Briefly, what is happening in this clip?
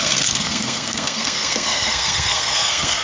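Battery-powered toy ride-on motorcycle running, its electric motor and gearbox whining steadily while its plastic wheels roll over wet pavement and grass.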